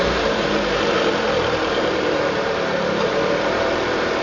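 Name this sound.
car engine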